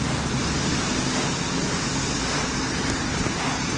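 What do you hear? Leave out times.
Outdoor street ambience.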